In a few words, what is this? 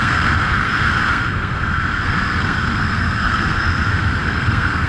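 wind noise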